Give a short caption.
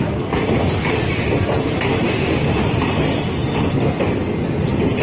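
Passenger coaches of the Malda Town–Howrah Intercity Express rolling past: a steady rumble of wheels on rails.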